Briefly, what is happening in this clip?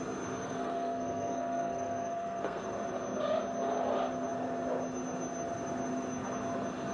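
Vacuum cleaner running steadily: a continuous motor and airflow hum with a thin high whine over it, and a few faint brief crackles.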